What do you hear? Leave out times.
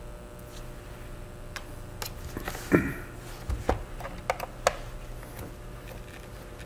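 Scattered small clicks and taps of a Phillips screwdriver backing out the tiny bottom-panel screws of a laptop, the screws being laid down one by one, over a steady low hum.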